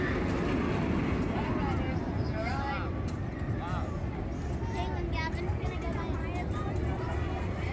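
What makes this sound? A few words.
roller coaster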